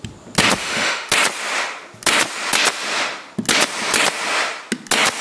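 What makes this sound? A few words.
staple gun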